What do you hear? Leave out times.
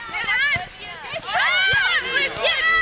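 Several high-pitched voices of women soccer players and spectators shouting and calling out during play, overlapping one another, with a few short thuds underneath.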